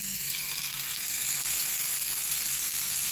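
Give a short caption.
Food frying in a hot pan, sizzling steadily.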